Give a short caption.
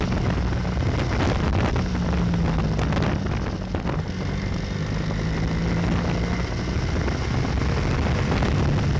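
BMW F800R's parallel-twin engine running under way, its pitch repeatedly climbing and dropping back with the throttle, over steady wind rush on the microphone.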